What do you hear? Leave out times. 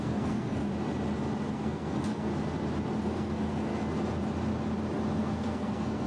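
Diesel engine of a Scania N113DRB double-decker bus running with a steady low drone, its tones shifting slightly in pitch a few times.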